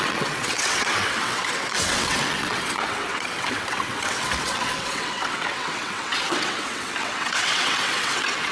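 Ice hockey play on a rink: skate blades scraping and hissing across the ice in several bursts, with sharp clacks of sticks and puck and dull thuds.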